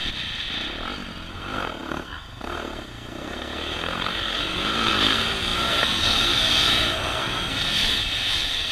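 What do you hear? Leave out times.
Motocross dirt bike engine revving hard and falling back as it is ridden around the track.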